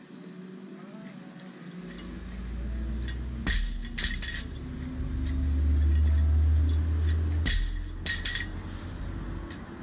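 Deep engine rumble of a large truck that swells and then fades, with two clusters of sharp metallic clanks, about three seconds in and again about seven seconds in.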